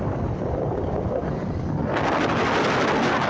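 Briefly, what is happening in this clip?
Wind rushing over the microphone of a phone on a moving motorcycle.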